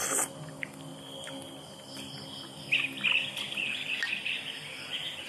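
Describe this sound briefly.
Wooden spoon knocking and scraping against a ceramic soup bowl, with a few sharper knocks.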